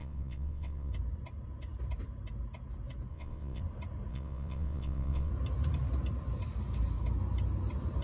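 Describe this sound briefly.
Truck running down the road, heard from inside the cab: a steady low rumble of engine and tyres.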